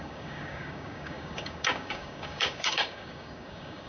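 A few sharp metallic clicks from a spanner tightening a 13 mm bolt on a motorcycle's steel grab rack. One clear click comes about two seconds in, then three more follow in quick succession.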